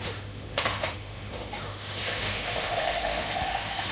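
Tap water running into a plastic jug, starting about two seconds in and growing louder as it fills. A single knock comes about a second in.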